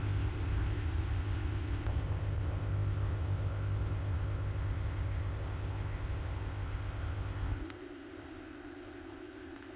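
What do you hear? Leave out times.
Skid-steer loader engine running at a steady speed, a loud low drone.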